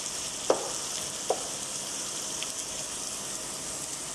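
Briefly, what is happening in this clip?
Sliced red onions sizzling steadily in hot oil in a nonstick frying pan.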